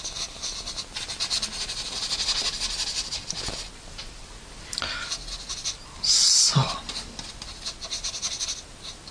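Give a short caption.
Soft scratchy rustle of a large watercolour brush stroking wet paint across sketchbook paper, coming in spells.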